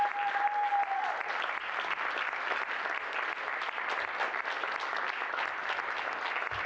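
Audience applauding, steady dense clapping throughout. A single held high tone sounds over it for about the first second.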